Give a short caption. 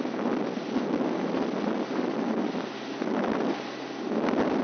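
Wind buffeting the microphone of a boat-mounted camera: a steady rush with gusts that swell and fade.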